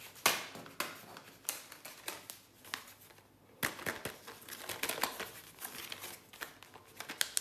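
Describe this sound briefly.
Hands handling and opening plastic blister packs of stationery: crinkling and crackling plastic with irregular sharp clicks and taps.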